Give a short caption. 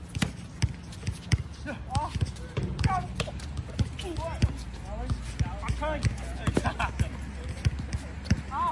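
A basketball bouncing on an outdoor hard court, with frequent sharp impacts throughout, mixed with the short shouts and calls of players during a pickup game.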